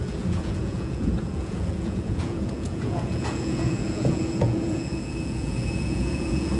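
Steady mechanical drone with a thin high whine, the noise of aircraft on an airport apron. A few short clanks of footsteps on a metal boarding stair come about two and a half to four and a half seconds in.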